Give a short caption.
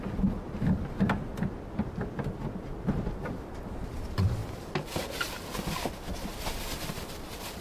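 Liquid pouring and trickling into a tank, with knocks and clatter of plastic containers being handled.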